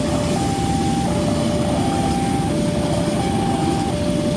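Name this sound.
level crossing alarm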